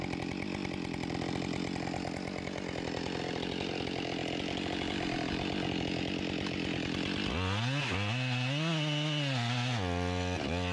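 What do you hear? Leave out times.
Husqvarna 572 XP two-stroke chainsaw cutting into a black walnut trunk, its engine pitch dipping and rising as the chain bogs and frees in the wood.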